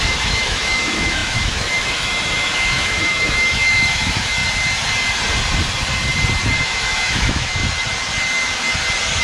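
Snapfresh 20V cordless electric leaf blower running steadily, a high motor whine over the rush of air, while blowing out debris.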